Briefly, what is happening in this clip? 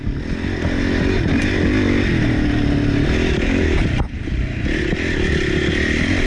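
Race ATV engine running hard, its pitch rising and falling with the throttle, with several brief drops when the throttle is shut off. The machine clatters and knocks over the rough trail.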